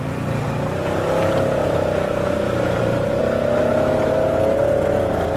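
Side-by-side UTV engines running on a trail as a second machine passes close alongside. Under a steady low engine hum, a higher engine tone swells from about half a second in and eases off near the end.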